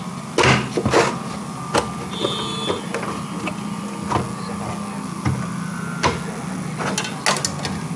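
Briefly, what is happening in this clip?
Scattered sharp clicks and knocks of hands handling the wiring and plastic parts of an opened CRT television chassis.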